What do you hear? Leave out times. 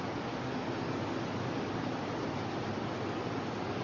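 Steady, even hiss of background recording noise.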